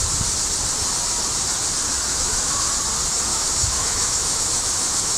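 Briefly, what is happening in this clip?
Steady high-pitched chirring of insects.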